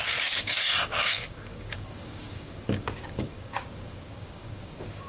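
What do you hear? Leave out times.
3D-printed plastic spiral push drill being worked.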